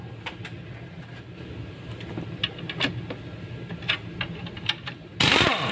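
Sharp metallic clicks and clinks of a socket wrench working a bolt on a turbocharger, with one louder rasping burst just before five and a half seconds in. A steady low hum runs underneath.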